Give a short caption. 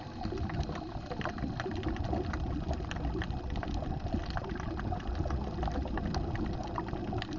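Underwater sound of a diver's scuba regulator, heard through a camera housing: a steady gurgling rumble of exhaled bubbles.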